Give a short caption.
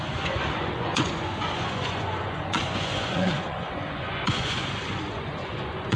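Long-handled hoe chopping into a heap of dry earth and rubbish.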